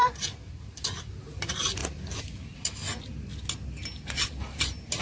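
Small metal spatula scraping and tapping on a miniature clay pan as dried red chillies are turned in it: irregular light scrapes and clicks.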